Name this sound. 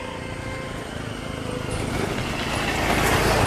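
motor vehicle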